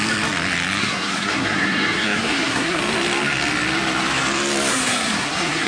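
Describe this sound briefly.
Motocross dirt bike engines revving as they race, the pitch rising and falling again and again with throttle and gear changes.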